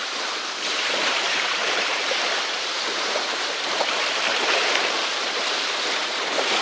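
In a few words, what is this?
waves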